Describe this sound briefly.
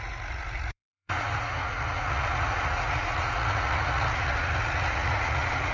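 Tractor diesel engine running steadily under load while pulling a rotary tiller, cut off by brief silent gaps several times and quieter in the stretches where it is farther away.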